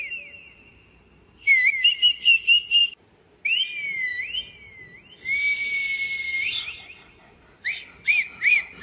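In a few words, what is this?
whistle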